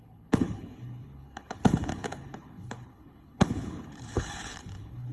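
Aerial firework shells bursting in the sky: three loud bangs about a second and a half apart, with smaller crackling pops between them.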